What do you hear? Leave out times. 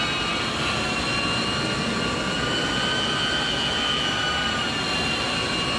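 Rotovac rotary extraction head cleaning carpet under suction from a truck-mounted hot water extraction unit: a steady high-pitched whine and hiss of air and water being drawn through the head and hose. The pitch wavers slowly up and down.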